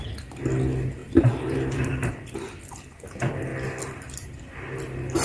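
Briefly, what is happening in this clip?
Close-miked eating: wet chewing and squelching of khichdi mixed by hand on a steel plate, with small clicks throughout.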